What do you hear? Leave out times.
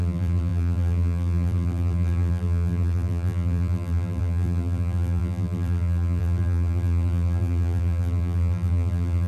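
Steady low rumble of a running vehicle, a constant deep hum that does not change.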